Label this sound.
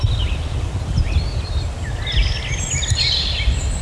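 birds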